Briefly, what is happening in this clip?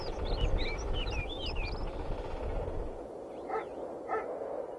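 Small birds chirping in quick short calls over a low outdoor rumble.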